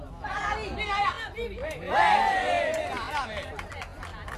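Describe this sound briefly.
Spectators' voices around a sepak takraw court, with shouted calls.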